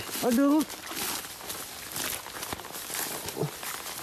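Rustling and light scuffing as a fine monofilament gill net is hauled in through wet grass and bank plants, with small irregular clicks and crackles.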